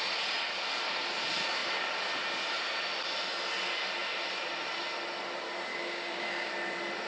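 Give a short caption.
Airbus A320-232's IAE V2500 turbofans at taxi thrust: a steady jet whine with high, held tones.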